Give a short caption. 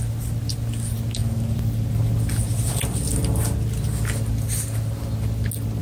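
Scattered light clicks and rustling over a steady low hum.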